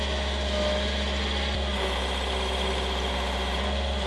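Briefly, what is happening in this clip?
Skid steer engine running steadily, heard from inside the operator's cab while the brush grapple works.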